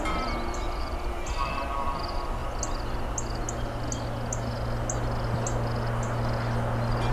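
Crickets chirping in short, regular high chirps about twice a second. A steady low hum joins about two seconds in.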